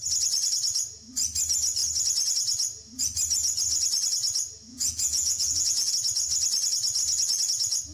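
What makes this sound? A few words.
sunbird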